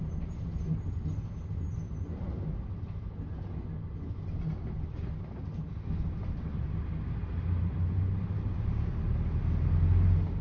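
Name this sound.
bus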